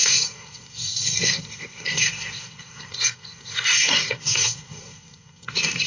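A sheet of paper being folded in half twice and creased by hand on a wooden tabletop: a series of short rustles and swishes as hands slide over the paper, with two sharp taps, one at the start and one about three and a half seconds in.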